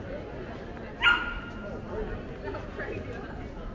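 A small dog barking once, a single short, sharp bark about a second in, over the murmur of people talking.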